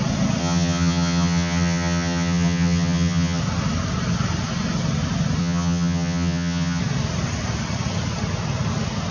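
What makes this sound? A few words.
background rumble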